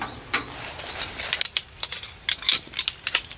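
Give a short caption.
Shock-corded metal pole sections clinking and clicking as they are unfolded and snapped together.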